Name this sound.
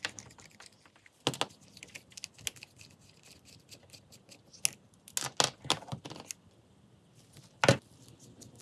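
reel parts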